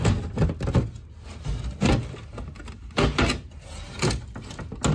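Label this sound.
plastic cover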